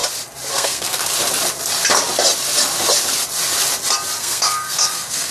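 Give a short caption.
Fried rice sizzling in an iron wok while a metal ladle stirs and scrapes it, knocking against the pan many times, with short metallic rings from the wok.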